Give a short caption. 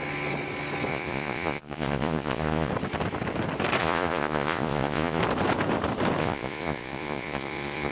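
A speedboat's engine runs steadily at cruising speed under a constant rush of wind and water noise. Its note changes abruptly a few times.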